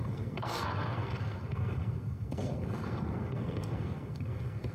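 Soccer balls being dribbled on artificial turf: soft ball touches and scuffs of footsteps, with one sharper tap of foot on ball about two and a half seconds in, over a low steady hum.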